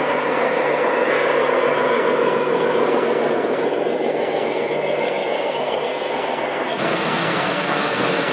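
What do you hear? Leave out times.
Radio-controlled model trucks driving, their engine sound simulation playing a truck engine that slowly rises and falls in pitch.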